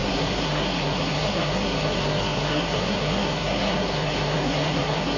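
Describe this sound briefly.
Steady low mechanical hum with a constant hiss, broken by a few brief ticks.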